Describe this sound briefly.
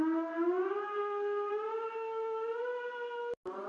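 Civil-defence warning siren wailing.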